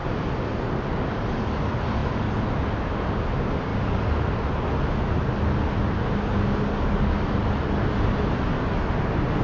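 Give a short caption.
City street traffic: a steady wash of passing vehicles.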